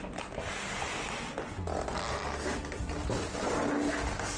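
Cardboard box and styrofoam packing sliding and scraping against each other as the box is pulled open and the foam tray is lifted out, with a few sharp knocks.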